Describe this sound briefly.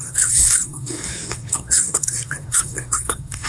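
Crisp, irregular crunching and chewing of hot rolled tortilla chips close to the microphone.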